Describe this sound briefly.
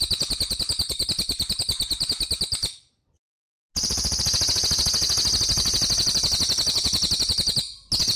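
Crested jay (cililin) calling in a loud, high, tight rolling trill of very fast repeated notes, in three long runs.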